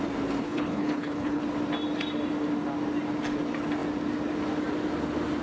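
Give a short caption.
JCB 3DX backhoe loader's diesel engine running steadily under load as the backhoe arm digs, a constant drone with no change in pitch. A few sharp knocks from the bucket and arm break through now and then.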